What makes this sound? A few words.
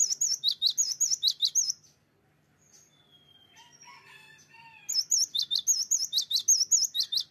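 tit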